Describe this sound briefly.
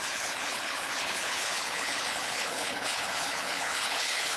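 Handheld gas blowtorch burning with a loud, steady hiss as its flame chars a wooden door.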